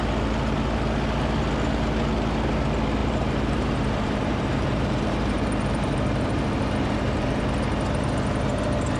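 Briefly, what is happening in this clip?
John Deere riding lawn tractor's engine running steadily as it drives across a lawn, a constant drone with no change in speed.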